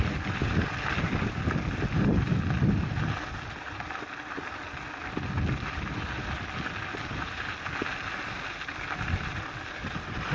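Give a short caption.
Wind buffeting a phone microphone mounted on a mountain bike's handlebars, mixed with the rolling rumble of knobby tyres on a gravel trail during a downhill ride.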